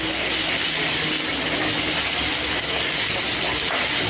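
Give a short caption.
Onion, ginger and garlic paste frying in oil in a pot, a steady sizzle, while a wooden spatula stirs it, with a few light clicks of the spatula against the pot.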